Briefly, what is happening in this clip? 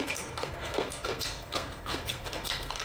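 Noodles and soup being slurped from bowls by two people eating, in irregular wet sucking bursts, with occasional light clicks of chopsticks against the ceramic bowls.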